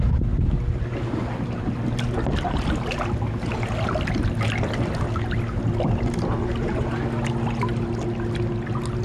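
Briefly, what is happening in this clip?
Kayaks being paddled through a narrow canal: paddle strokes splashing and dripping, with scattered small clicks and knocks.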